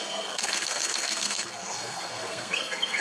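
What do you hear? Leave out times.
Camera shutter clicking: a single shot.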